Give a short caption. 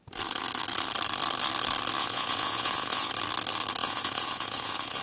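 Steel caster wheel on its mounting bracket, wrapped in stickers and spun hard by hand.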